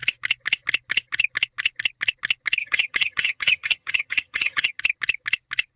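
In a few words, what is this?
insect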